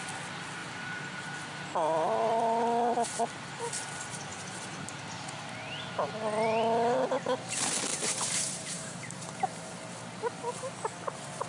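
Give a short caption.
Chickens clucking.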